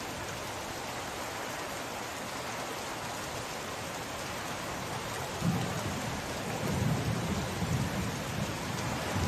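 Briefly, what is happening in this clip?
Heavy rain pouring steadily, an even hiss.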